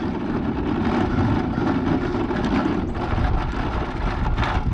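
Steady running noise of a small vehicle ridden along a paved street: a low motor and tyre rumble mixed with wind on the microphone.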